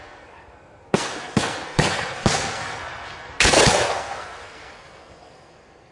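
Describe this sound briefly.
Aerial firework shells fired from mortars in quick succession. About two dozen sharp booms from the launches and the shell bursts come in clusters with short lulls between, and each one fades away slowly.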